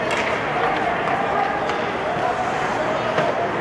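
Ice rink game ambience during ice hockey play: a steady wash of skates on ice and crowd noise, with distant voices and a few faint knocks of sticks and puck.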